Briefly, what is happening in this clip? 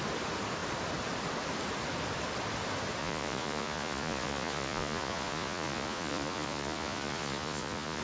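Waterfall pouring close by: a loud, steady rush of falling water.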